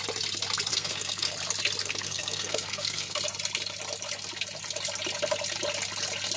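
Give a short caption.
Water steadily splashing and churning in a fish tank, stirred by a small submersible pump, with a low steady hum underneath.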